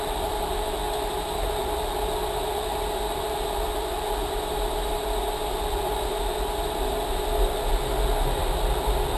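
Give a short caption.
Ford Focus rally car's engine running at a steady speed while the car stands still, heard from inside the cabin.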